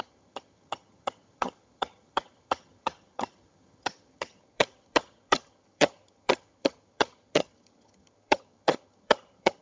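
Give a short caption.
Hatchet chopping into a dead log.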